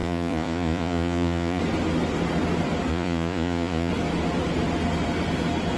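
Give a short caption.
Interior running noise of an Odakyu 8000 series electric train: a steady rumble of wheels on rails with a faint, even hum over it, heard from inside the passenger car.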